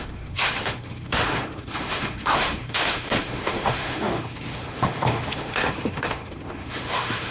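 A person moving about a small room: more than a dozen soft knocks and rustles at irregular intervals, over a faint steady low hum.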